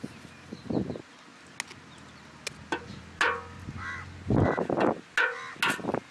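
A knife blade cracking eggs open: several sharp taps of the blade on the shells, with the shells crunching and splitting as the eggs are broken over the mixture.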